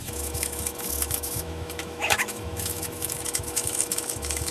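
Sandpaper rubbed by hand over a small wooden tool handle in short, irregular scratchy strokes, smoothing off rust and splinters. A steady low hum runs underneath.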